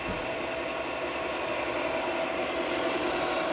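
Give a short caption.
Electric pump of a honey filtering setup running with a steady hum.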